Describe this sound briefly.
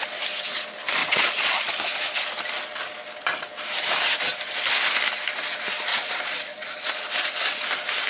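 DeoxIT contact cleaner sprayed from an aerosol can through its red extension straw onto the corroded sliding contacts of a pushbutton switch bank.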